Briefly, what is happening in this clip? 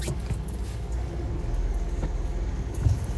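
Car interior with a steady low hum, like an idling engine, and scattered light clicks and taps at irregular moments.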